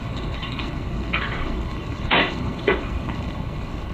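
Four soft, scattered taps and clicks from kittens playing with a wand toy, the sharpest about two seconds in.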